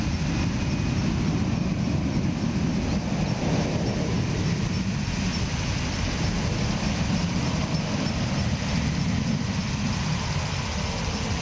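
Jet engines of an Airbus A320-200 airliner climbing out after takeoff: a steady low rumble that eases slightly near the end.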